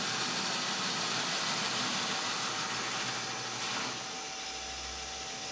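Bowl gouge cutting the outside of a large green poplar bowl spinning on a wood lathe: a steady, noisy cutting sound that gets a little softer about four seconds in.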